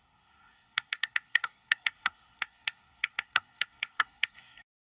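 Phone's on-screen keyboard making its key-click sound with each tap while a message is typed: a quick, irregular run of about twenty sharp clicks starting about a second in. The sound cuts off abruptly near the end.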